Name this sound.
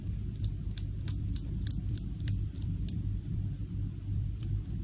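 wire sparks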